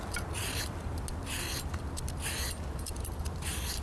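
A small blade paring the peel off a lemon: short scraping strokes one after another, with small clicks between them.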